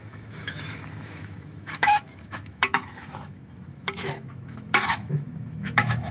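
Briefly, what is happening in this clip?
Metal cooking utensil clinking and knocking against a large metal wok of boiling seafood.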